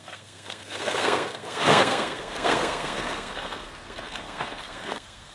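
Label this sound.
tarp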